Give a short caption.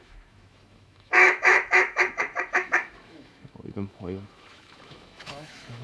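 A mallard duck call blown in two quick runs of about ten loud quacks each, every run fading away note by note in the hen mallard's descending quack series.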